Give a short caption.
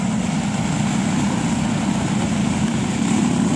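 A field of racing karts with Briggs & Stratton Animal four-stroke engines running together at a slow caution pace.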